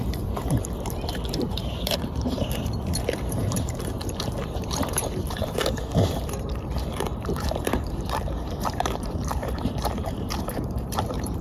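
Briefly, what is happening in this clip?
A dog biting and chewing a whole raw black chicken carcass.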